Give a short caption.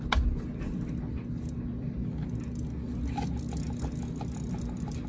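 Spark plug wire boots being pulled off one distributor cap and pushed onto a new one: scattered small clicks and rubbing.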